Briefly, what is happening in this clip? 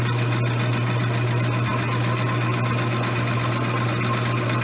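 Electric household sewing machine running steadily, stitching through layered cotton fabric to topstitch a seam beside its long edge.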